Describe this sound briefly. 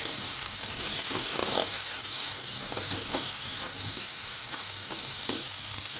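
Cauliflower florets sizzling as they fry in a metal pan, with frequent scrapes and taps of stirring.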